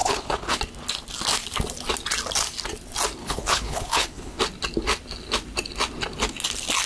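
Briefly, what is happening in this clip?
Close-miked crunching and chewing of gim-bugak, crisp fried laver seaweed chips coated in glutinous rice, with a steady run of crackly bites.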